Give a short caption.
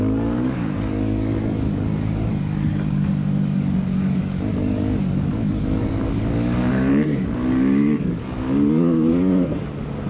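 2014 Suzuki RM-Z250's single-cylinder four-stroke engine being ridden and revved through the gears.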